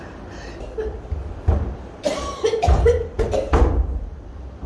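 A woman coughing, a run of harsh coughs starting about one and a half seconds in.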